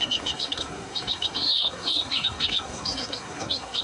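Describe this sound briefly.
Red siskin singing: rapid twittering phrases and fast trills in quick, nearly unbroken bursts, over a steady background rush of flowing water.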